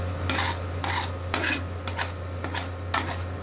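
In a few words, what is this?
spatula scraping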